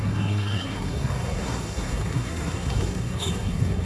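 Auto-rickshaw ride heard from inside the cabin: a steady low engine rumble with street traffic around it. A brief high tone sounds about half a second in, and a short high chirp about three seconds in.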